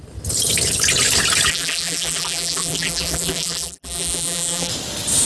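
Water poured from a bowl splashing and trickling onto a banana flower in a wide metal pot. It stops abruptly about four seconds in and gives way to a fainter steady hiss.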